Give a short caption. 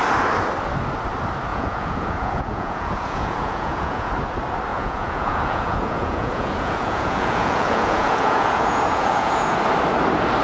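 Dual-carriageway traffic going by: articulated lorries and cars passing one after another, their diesel engines and tyre noise making a steady rush that swells and eases with each pass.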